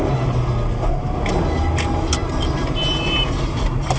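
Car engine and road rumble running steadily, with several short knocks and a brief high tone about three seconds in.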